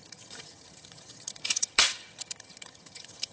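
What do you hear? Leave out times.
Small campfire of bark and dry twigs burning and crackling.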